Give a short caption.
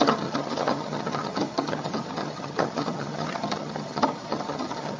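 Rain pattering, an even hiss of many small irregular drops.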